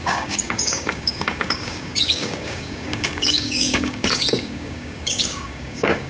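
Mealworm beetles and their bran bedding tipped from a plastic tray onto a wire-mesh sieve: faint scattered rustles, ticks and short high chirps. Near the end come about three loud, sharp knocks close together as the tray is knocked against the sieve.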